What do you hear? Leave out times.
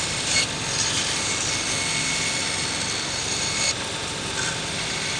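Bandsaw cutting a curved strip of black MDF.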